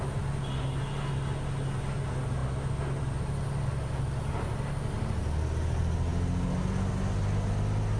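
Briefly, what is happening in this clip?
Truck's diesel engine running steadily as it drives, heard from inside the cab.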